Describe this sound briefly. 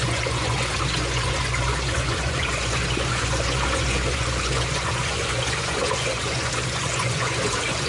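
A small stream of water trickling down a rock crevice into a shallow pool, splashing and bubbling steadily over a low rumble.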